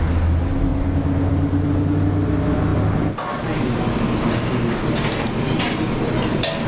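A steady low rumble with a hum, which cuts off about three seconds in. Then metal serving tongs clink against steel buffet trays, with scattered clatter over restaurant room noise.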